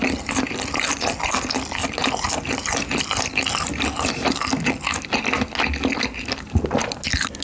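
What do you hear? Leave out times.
Close-miked eating of spicy red-sauced fried chicken: repeated crunchy bites and chewing, with crackling clicks.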